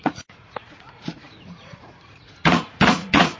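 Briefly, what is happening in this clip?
Cleaver chopping long beans on a wooden chopping block, in quick runs of sharp strikes with pauses between them. Chickens cluck in the background.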